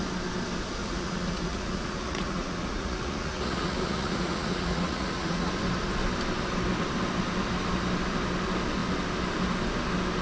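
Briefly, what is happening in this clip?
Cotton candy machine running, its spinning head giving a steady motor hum over a constant whir.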